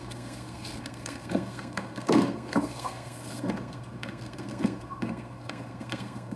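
Hard plastic clicking and knocking as the engine cover and air-box assembly is worked loose from its clips and hoses by hand, with one sharp knock about two seconds in and a few lighter clicks after. A steady low hum runs underneath.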